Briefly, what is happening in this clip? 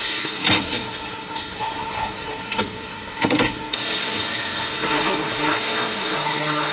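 Automatic metal-cutting circular saw machine running through its work cycle on steel round bar.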